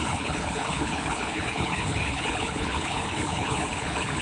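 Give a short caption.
Muddy floodwater pouring over the edge of a submerged concrete causeway and churning in the swollen river below, a steady rushing of water.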